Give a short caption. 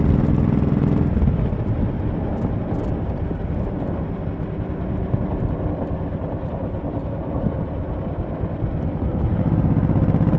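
Honda Shadow 1100 V-twin motorcycle engine running while riding.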